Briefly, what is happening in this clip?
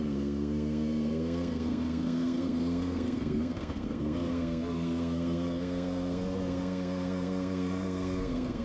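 Dirt bike engine running under way on a rough trail.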